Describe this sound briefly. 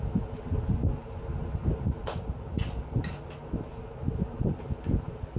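Handling noise from a plastic two-wheeled stunt RC car: irregular knocks, thumps and sharp clicks as its battery is fitted and the toy is set down on the floor and handled. A steady low hum runs underneath.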